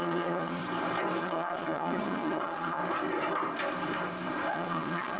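Several people's voices talking over one another in a classroom, a muddled murmur with no clear words, over a steady low hum.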